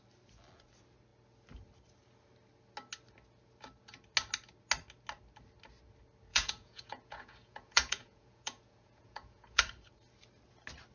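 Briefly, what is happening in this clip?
Irregular metallic clicks, taps and clanks of a screwdriver and loose parts against the cast-aluminium body of a Singer Featherweight 221 sewing machine as it is dismantled.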